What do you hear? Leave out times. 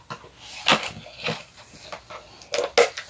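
Scissors cutting into a cardboard box in irregular snips and crunches, with the cardboard rustling as it is handled. The cardboard is hard to cut.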